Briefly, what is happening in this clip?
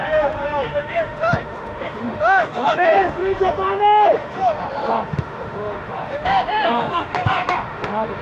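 Footballers shouting and calling to one another across an open pitch in short bursts, with a few sharp thuds of the ball being kicked.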